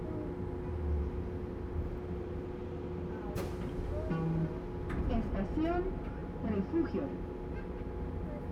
Soundscapes > Urban
Estaciones Refugio y Juarez
Public address system announcing arrival to Refugio and Juárez train stations in Guadalajara, México. This is a long one, as it includes the trip between the two stations and also the ambience sounds of going out to the street.